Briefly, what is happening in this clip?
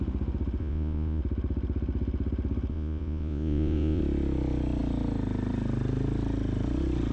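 Enduro motorcycle engine running at low revs as the bike crawls up a rocky trail, the throttle rising and falling.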